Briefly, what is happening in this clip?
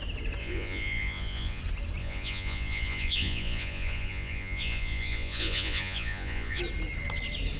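Several songbirds chirping and singing in short whistled phrases, one after another, over a steady low background hiss.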